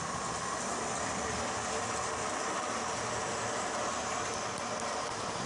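Small electric motor of a model train running on the layout's track: a steady whirring hiss, with three light clicks about five seconds in.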